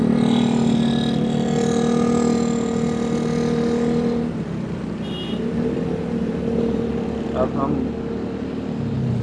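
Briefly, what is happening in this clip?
Motorcycle engine running in city traffic.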